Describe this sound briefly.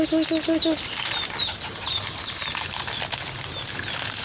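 Outdoor garden sounds: scattered rustles and clicks in grass and dry leaves.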